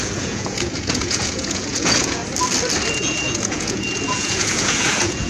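Boxed hanging mirrors being handled and shifted on a store shelf: scattered clicks and scrapes of the packaging over a steady shop background noise. A faint thin high tone comes and goes in the second half.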